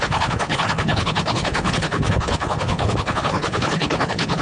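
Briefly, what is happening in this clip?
Steam locomotive working at speed, its rapid exhaust beats heard from an open carriage window behind it, over a steady low rumble of the moving train.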